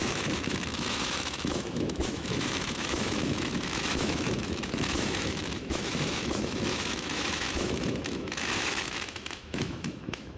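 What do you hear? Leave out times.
Aerial fireworks launching and bursting overhead: a rapid string of bangs and pops.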